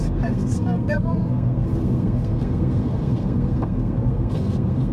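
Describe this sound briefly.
Steady engine and tyre noise from inside a moving car on the road, with some talk or laughter in the cabin now and then.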